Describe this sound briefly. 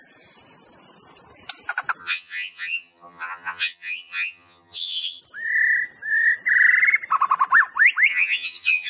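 White-rumped shama (murai batu) singing.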